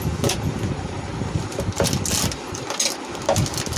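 Gas stove burner running with a low steady rumble under a pan of gravy heating toward the boil, with a few sharp pops and ticks scattered through it.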